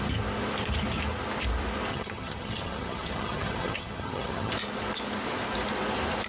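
Light clicks, taps and a few soft knocks of a laser engraver's metal frame and rail parts being handled and fitted together by hand.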